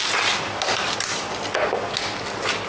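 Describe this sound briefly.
Dense, irregular crunching and crackling that runs on with many sharp clicks.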